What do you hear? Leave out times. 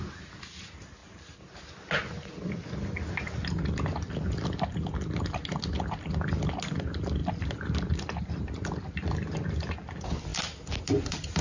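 Kitchen clatter at a wood-burning cookstove: scattered knocks and clicks.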